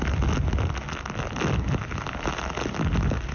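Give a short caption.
Rain and wind-blown sea spray in a storm at sea.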